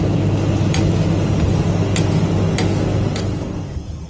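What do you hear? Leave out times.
Metal spatula tapping and clicking against the frozen steel plate of a rolled-ice-cream pan as it scores the ice cream sheet into strips.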